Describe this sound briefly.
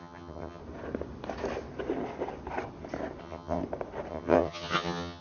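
Shoe-workshop sounds.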